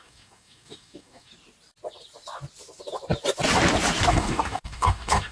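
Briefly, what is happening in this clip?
Chicken clucking.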